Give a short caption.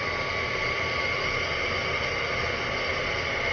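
Handheld hair dryer switching on and blowing steadily, a motor whine over rushing air, drying lace-wig glue at the hairline until it sets clear.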